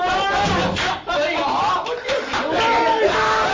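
Men laughing hard and shouting, with a few sharp knocks or slaps among the laughter.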